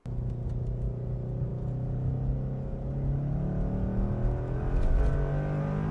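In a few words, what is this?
car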